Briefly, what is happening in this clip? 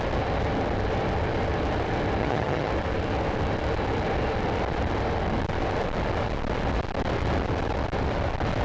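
Intercity Direct train running at speed on the high-speed line, heard from inside the train as a loud steady rumble and rush.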